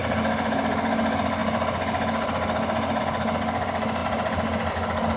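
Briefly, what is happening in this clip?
Excavator with a boom-mounted rock drill attachment running steadily.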